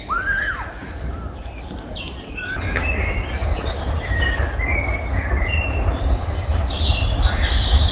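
Woodland birds singing, several short songs and calls overlapping. A low rumble comes up about two and a half seconds in and stays under the birdsong.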